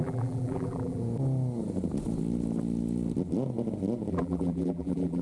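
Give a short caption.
Kawasaki ZX-4RR's inline-four engine under way on a race track.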